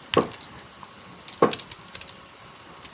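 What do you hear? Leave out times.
Hands working silk tying thread at a fly-tying vise.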